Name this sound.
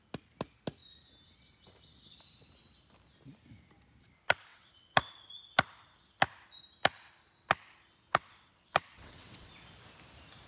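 hatchet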